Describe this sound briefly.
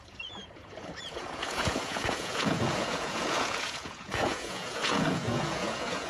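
Sea lion thrashing a halibut at the water's surface.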